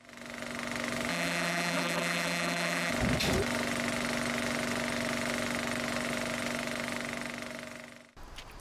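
Steady mechanical whirr and rapid clatter of a running film projector, with one sharp click about three and a half seconds in; it stops abruptly near the end.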